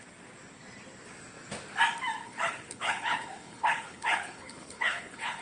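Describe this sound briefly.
Chickens calling.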